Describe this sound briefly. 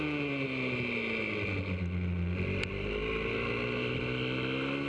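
YCF 125cc four-stroke single-cylinder pit bike engine heard close up from an onboard camera, revving hard on a racing lap. The revs climb and drop sharply at each gear change.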